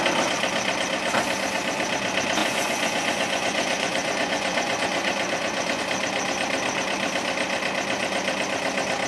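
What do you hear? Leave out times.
Diesel engine of a DAF heavy-haulage tractor unit idling steadily.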